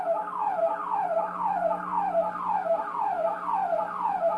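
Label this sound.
siren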